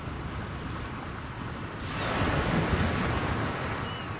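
Sea surf washing and foaming, with a louder surge as a wave breaks about two seconds in.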